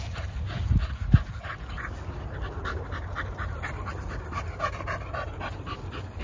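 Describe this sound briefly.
Dogs running about in a grassy field, with quick rhythmic panting and footfalls, over a low rumble of wind on the microphone.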